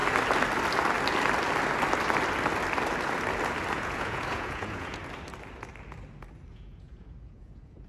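Audience applauding, a dense patter of many hands clapping that dies away about six seconds in.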